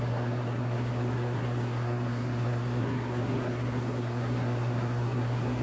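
Walk-in cooler's refrigeration unit running, its evaporator fans giving a steady rushing drone over a constant low hum.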